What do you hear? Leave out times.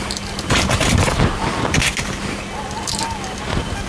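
Small clicks, scrapes and knocks of a multitool working a screw out of the battery cover of a cheap plastic RC-car transmitter.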